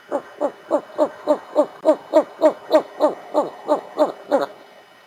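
An animal calling: an even run of about seventeen short notes, three or four a second, each sliding down in pitch, stopping about four and a half seconds in.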